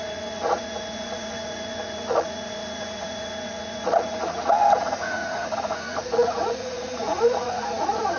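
Stepper motors of a Prusa i3 MK2S 3D printer whining as the print head moves through a print. For about four seconds a steady whine is broken by two short blips; then come rapidly changing tones that slide up and down as the moves speed up and slow down.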